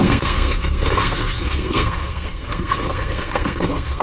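Cardboard box being opened by hand, its flaps scraping and the plastic-bagged parts inside crinkling in a run of irregular rustles, with one sharper click near the end.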